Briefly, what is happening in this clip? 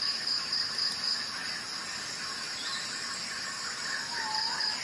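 Insect chirping, cricket-like.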